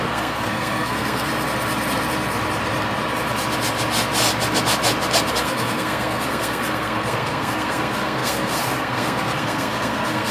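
Flat paintbrush brushing oil paint onto fabric, with a quick run of short strokes about five a second around three and a half to five and a half seconds in and a few more later, over a faint steady hum.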